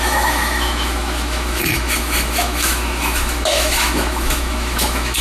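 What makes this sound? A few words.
mug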